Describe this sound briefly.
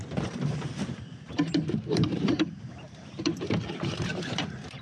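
Handling knocks and clicks.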